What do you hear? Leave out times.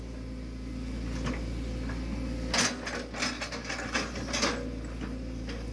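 Hitachi Zaxis 110 excavator working, heard from the operator's cab: a steady diesel engine and hydraulic drone, with frequent clunks and knocks as the bucket digs into wet earth.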